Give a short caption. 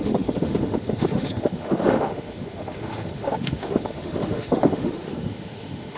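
Wind buffeting the microphone in gusts.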